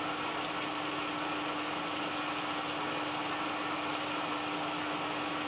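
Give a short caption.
CNC lathe turning a metal workpiece under flood coolant. The spindle drive runs with a constant low tone under a steady wash of coolant spray and cutting noise.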